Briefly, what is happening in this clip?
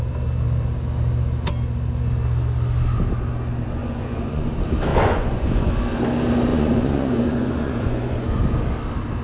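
A steady low mechanical hum with a few sharp clicks and knocks.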